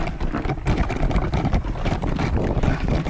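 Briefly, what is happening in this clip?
Specialized Rockhopper mountain bike being ridden over rough ground.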